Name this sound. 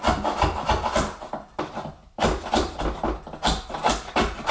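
cork scraping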